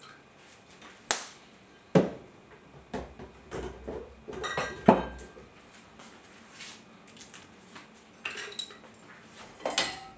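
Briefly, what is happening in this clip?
Scattered clinks and knocks of kitchen utensils, a glass jug and a metal plate.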